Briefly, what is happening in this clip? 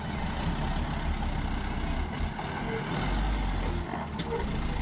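Light dump truck's diesel engine running with a steady low rumble while its raised tipper bed dumps a load of soil, the earth rushing and sliding off the bed.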